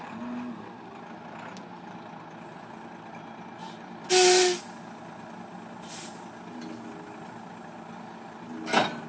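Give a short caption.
Large forklift's engine running as it creeps up to a railroad flat car.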